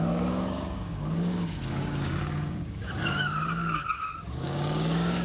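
Car engine revving up and down hard several times, with a tire squeal lasting about a second and a half midway: the car is spinning its tires.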